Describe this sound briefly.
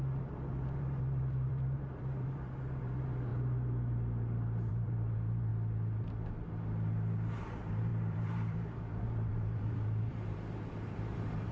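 A road vehicle's engine pulling through the gears.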